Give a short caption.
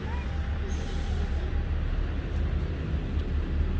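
Steady city-street background noise: traffic with a constant low rumble.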